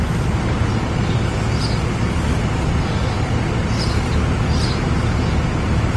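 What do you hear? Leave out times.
Heavy truck diesel engine running with a steady low rumble, with a few faint, short high chirps over it.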